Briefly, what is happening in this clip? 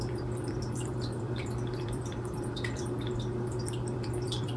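Aquarium filter running: a faint steady hum with many small, irregular drips and trickles of water.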